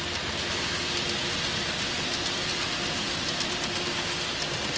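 N-scale model passenger train rolling past on the track: a steady hiss of small wheels on rail with scattered faint clicks and a faint steady hum.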